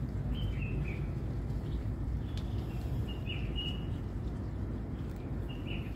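A small bird chirping in short high notes, in a few brief groups, over a steady low outdoor rumble.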